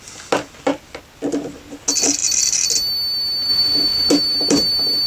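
Multimeter continuity beeper sounding as the probes touch the emergency-stop switch's contacts: a few sharp clicks of the probes, then about halfway in a crackle that settles into a steady high-pitched beep, showing the switch contacts are closed and conducting. Two more sharp clicks come near the end while the beep holds.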